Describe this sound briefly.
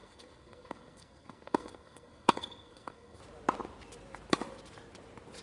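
Tennis rally on a hard court.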